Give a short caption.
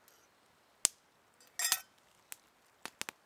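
Backpacking gas-canister stove burning steadily under a pot of water.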